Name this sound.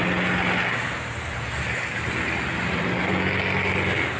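boat engine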